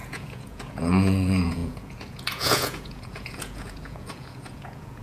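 A person chewing a mouthful of crispy fried chicken with small wet crunching clicks. A short hum of enjoyment comes about half a second in, and a louder crunch near the middle.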